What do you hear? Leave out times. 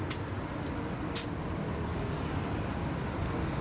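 Steady road traffic noise from vehicles passing on a multi-lane road, slowly growing louder.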